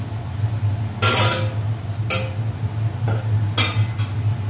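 Metal kitchenware clattering: about four sharp clinks and knocks of a metal tray and pans on the hob, the loudest a little over a second in with a brief ring, over a steady low hum.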